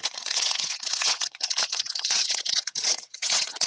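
Foil wrapper of a 2020 Bowman Draft jumbo baseball-card pack crinkling and tearing as it is pulled open by hand. It is a dense, continuous crackle, loudest about two seconds in and again just before the end.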